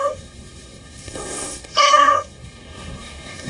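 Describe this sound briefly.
Cat meowing over and over.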